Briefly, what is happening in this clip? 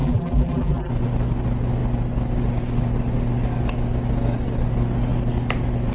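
Steady low machine hum.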